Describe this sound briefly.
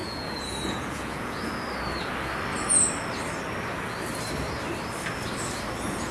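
Small birds chirping continuously in short, repeated, curving notes over a low steady background rumble.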